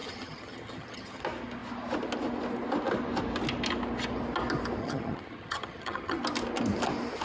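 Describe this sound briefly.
Hand screwdriver backing small screws out of a motorcycle's plastic side fairing: irregular light clicks and ticks of the screw turning and the fingers handling the screw and panel, over a faint steady hum.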